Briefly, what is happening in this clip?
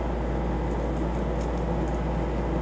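Steady low hum and hiss of room noise, with a few faint, brief rustles and clicks as fabric hand straps are handled.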